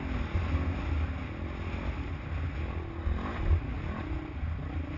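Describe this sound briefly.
Dirt bike engine running on a rough trail, its revs rising and falling with the throttle.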